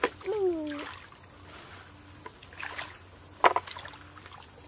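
A hand splashing in a shallow muddy puddle while grabbing at small fish, with one sharp splash about three and a half seconds in. A short high voice cry, falling in pitch, comes just after the start.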